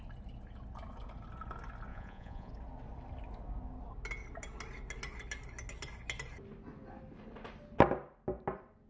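Coffee poured from a glass pour-over carafe into a ceramic mug, then a teaspoon stirring and clinking rapidly against the inside of the mug for about two seconds. A few loud knocks follow near the end.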